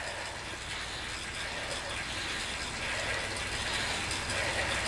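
Indoor bike trainer and drivetrain whirring steadily as the rider spins at high cadence under a hard effort, gradually getting louder.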